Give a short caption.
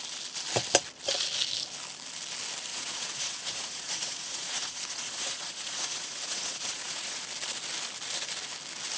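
Disposable plastic gloves crinkling and rustling as gloved hands work rice in a stainless steel tray.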